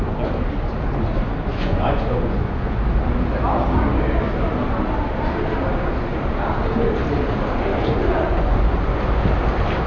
heiligenhaus, hauptstrasse, sparkasse
betrieb in der sparkassenhauptfiliale, morgens - kontoauszugdrucker, bankautomaten, papiere, schritte, stimmen
soundmap nrw: social ambiences/ listen to the people - in & outdoor nearfield recordings, listen to the people